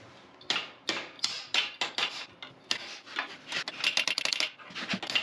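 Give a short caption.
Blacksmith's hand hammer striking red-hot steel, forging down the points of a leaf-shaped handle: quick runs of sharp blows with short pauses between them.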